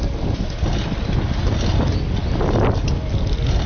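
Wind rushing over the microphone of a handheld action camera on a moving bicycle, a steady low rumble, with scattered rattles and clicks from the bike.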